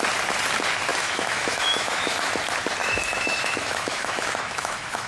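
Audience applauding, a dense patter of many hands clapping that slowly thins and dies away near the end.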